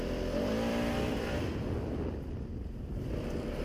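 Polaris Sportsman 570 ATV's single-cylinder engine under way, its pitch rising about half a second in as it accelerates; over the second half the sound turns rough and noisy.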